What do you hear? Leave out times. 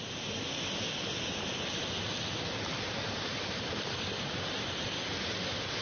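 Steady sizzling of meat, vegetables and freshly added tomatoes in a sac pan over a wood fire, blended with the even rush of a river.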